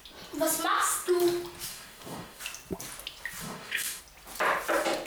Hoetmar, Germany - Sounds of a new home...